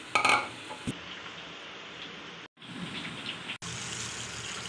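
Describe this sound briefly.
Steady hiss of melted fat heating in a small steel pan on a gas burner.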